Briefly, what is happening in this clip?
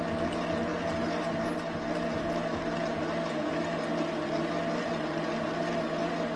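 Metal lathe running, its chuck spinning and coolant flowing as it machines a part, giving a steady machine hum with a constant tone.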